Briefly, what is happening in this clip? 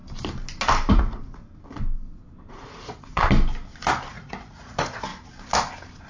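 Hands handling and opening a cardboard hockey-card hobby box: irregular knocks, taps and rustles of cardboard.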